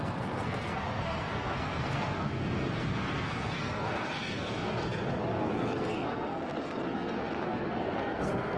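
Two single-engine fighter jets taking off together, their engines at takeoff power giving a steady, loud roar.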